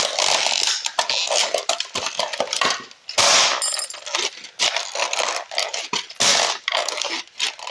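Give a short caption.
Toy model cars being crushed and ground underfoot on a concrete floor: an irregular run of cracking, crunching and scraping of plastic and metal parts, with small pieces clattering.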